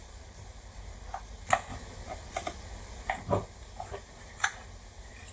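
A metal pick tool clicking and scraping against the plastic case of an Apple power adapter as its glued seam is pried apart: irregular faint clicks, the sharpest about one and a half seconds in.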